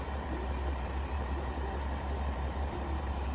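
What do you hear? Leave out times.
A KiHa 40-series diesel railcar idling at a platform: a steady low diesel engine rumble.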